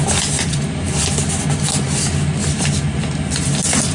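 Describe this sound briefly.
Sheet of origami paper rustling and crinkling as it is handled and folded, with scattered short crackles of creasing. A steady low hum runs underneath.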